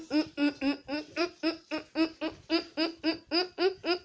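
A child's voice making a fast, even run of short laugh-like syllables, about four or five a second, each with a quick rise and fall in pitch.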